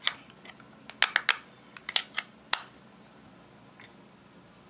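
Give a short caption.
Irregular sharp clicks and scraping taps of a small metal spatula digging pressed eyeshadow out of a plastic compact. They come in two busy clusters with quieter gaps between.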